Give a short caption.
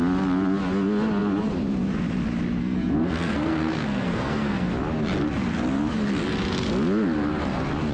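Motocross bike engine heard from on the bike, revving up and dropping back several times as the throttle is opened and closed while riding.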